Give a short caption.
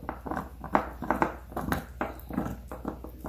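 A Chihuahua–fox terrier puppy gnawing a Nylabone chew stick: irregular clicking and crunching bites of teeth on the hard chew, in clusters.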